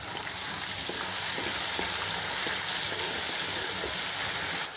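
Chopped tomato, onion and whole spices frying in hot mustard oil in a pan: a steady sizzle that drops off suddenly shortly before the end. A single sharp click sounds about two seconds in.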